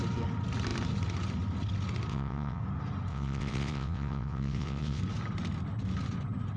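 Steady low rumble of a moving vehicle heard from inside its cabin while it travels, with faint voices in the background.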